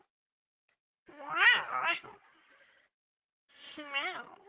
Speech > Solo speech
someone wanted more kitty sounds, so here they are :>